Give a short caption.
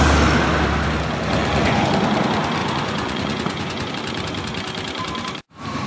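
A diesel dump truck passing close by.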